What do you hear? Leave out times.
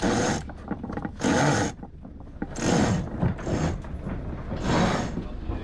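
Wind buffeting the microphone on a sailing yacht's deck.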